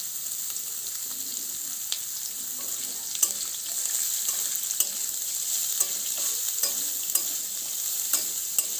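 Carrots and onions sizzling in hot oil in a metal kadai, with a metal spatula scraping and clinking against the pan as they are stir-fried. The clinks come irregularly from about two seconds in.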